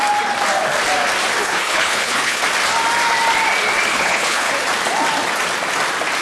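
Audience applauding steadily, with laughter and a few held cheers rising above the clapping.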